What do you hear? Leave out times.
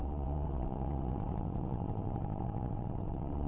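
Semi truck's diesel engine droning steadily with road noise, heard from inside the cab while cruising.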